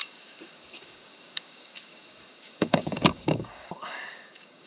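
A hand crimping tool closes on a wire connector with one sharp click just after the start, crimping it onto the bared solar cable. About three seconds in comes a short clatter of knocks as the tool is set down on the camper roof.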